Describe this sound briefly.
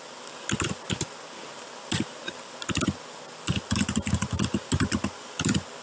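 Computer keyboard typing in short bursts of keystrokes separated by brief pauses.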